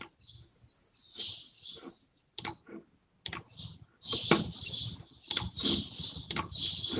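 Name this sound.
computer keyboard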